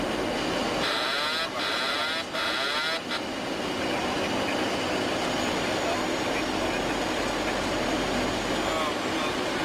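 Steady, loud flight-deck noise of a Boeing 737 on final approach: rushing air and jet engines, with voices over it. About a second in, a harsh, garbled sound cuts in three times for roughly two seconds.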